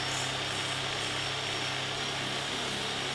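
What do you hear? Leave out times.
Handheld sander working a car bumper, with its canister dust extractor running: a steady high whine over a low hum.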